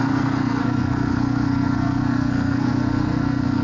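Kubota LX2610 compact tractor's three-cylinder diesel engine idling steadily, its note changing slightly about a second in.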